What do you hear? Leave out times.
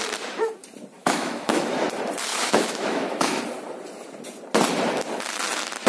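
Aerial fireworks going off.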